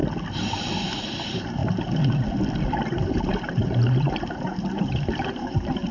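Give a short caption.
Scuba diver breathing through a regulator underwater.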